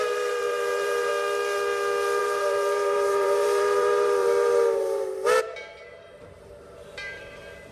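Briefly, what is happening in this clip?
Whistle of Tweetsie Railroad's steam locomotive No. 12, sounding several tones at once: two short toots.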